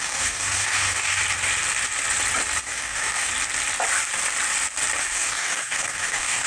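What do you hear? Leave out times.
Bhetki fish steaks sizzling in hot mustard oil in a nonstick kadai, a steady frying hiss, as the fried pieces are lifted out with a spatula. The spatula gives scattered light clicks against the pan.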